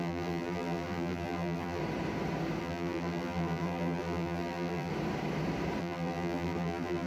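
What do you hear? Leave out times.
Steady hum of ventilation or air conditioning: a constant noise with faint steady tones, unchanging throughout.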